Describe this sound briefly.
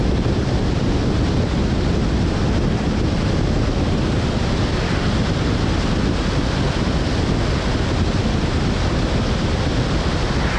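Steady rush of wind on the microphone and tyre noise from a car driving at road speed, with a few faint brief swishes along the way.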